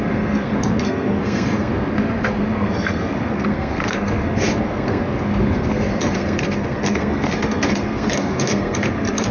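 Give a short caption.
Small irregular clicks and taps of a precision screwdriver with a T5 Torx bit working screws out of a laptop's bottom case, bunched in clusters, over a steady low hum.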